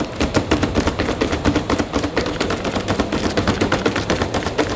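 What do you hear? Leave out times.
Cleaver chopping roast meat on a chopping block, in fast strings of sharp strikes.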